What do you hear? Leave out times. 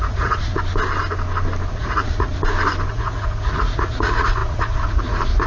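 A Penbbs 480 fountain pen's steel nib scratching across notebook paper in quick cursive writing, a rapid irregular run of short strokes. A steady low hum sits underneath.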